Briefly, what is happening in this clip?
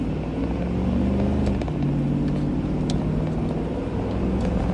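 Car engine and road noise heard from inside the cabin as the car accelerates away.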